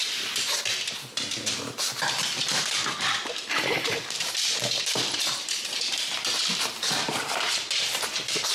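A dog close to the microphone making irregular, scratchy snuffling and rustling noises.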